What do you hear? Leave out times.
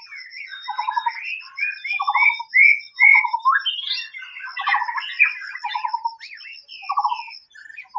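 White-rumped shama singing.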